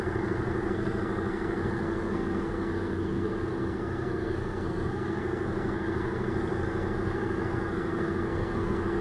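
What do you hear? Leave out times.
Engine of a Mercedes-Benz O405 N2 city bus running steadily.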